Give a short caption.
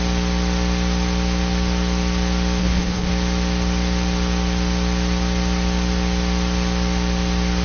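Steady electrical mains hum with a layer of hiss, a low buzz with many evenly spaced higher overtones; nothing else comes through.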